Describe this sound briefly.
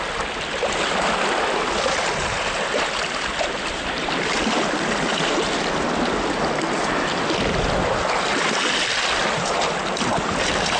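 Seawater washing and swirling around rocks at the wader's feet, with wind buffeting the microphone.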